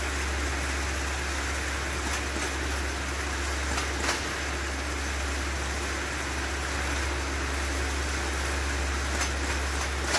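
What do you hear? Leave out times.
Conveyor-type fruit weight sorting machine running, a steady mechanical noise over a strong low hum, with a few sharp clicks.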